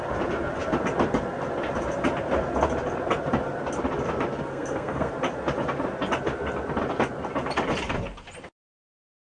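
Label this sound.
garage door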